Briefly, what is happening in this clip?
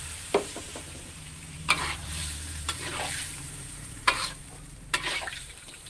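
Spiced fish sizzling in a hot wok as a little broth is poured in.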